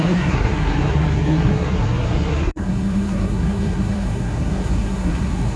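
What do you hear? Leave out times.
Old Chevy C10 pickup cruising at highway speed, heard from inside the cab: a steady engine drone over road and wind noise.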